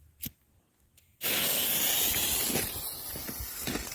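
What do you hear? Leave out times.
A 200-gram consumer firework cake ('Cover Yo Ears') going off.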